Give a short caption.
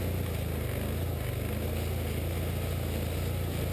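2013 Can-Am Outlander 1000 Max XT ATV's Rotax V-twin engine running steadily under way.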